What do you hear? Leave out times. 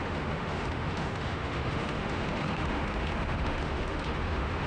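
Heavy rain falling steadily, a constant hiss, with a few faint clicks of a spoon against a plate.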